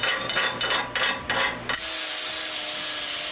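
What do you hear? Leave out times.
Stick-welding arc on a 7018 rod running a vertical-up fillet pass at about 130 amps: a steady crackling hiss.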